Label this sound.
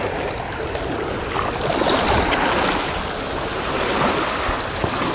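river water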